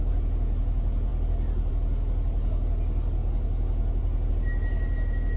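Steady low rumble inside a passenger train carriage, with a thin steady high tone coming in near the end.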